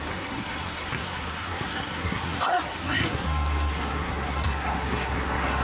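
Road traffic noise: a steady low rumble of vehicles on the road, growing louder about three seconds in, with a couple of brief faint voices.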